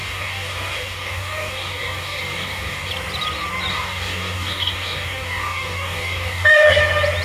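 Steam locomotive approaching slowly with a steady low rumble, with small birds chirping. About six and a half seconds in, a short loud toot sounds and fades within half a second.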